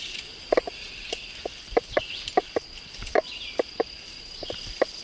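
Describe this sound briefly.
A mountain bike clattering along a bumpy dirt trail, with frequent irregular sharp knocks and rattles, under a steady high insect drone.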